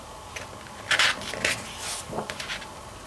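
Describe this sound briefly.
Pages of a paperback photobook being turned by hand: a series of short paper swishes and rustles, about half a dozen in all.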